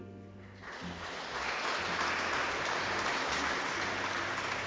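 Audience applauding: the clapping starts about a second in, builds, and tapers off near the end.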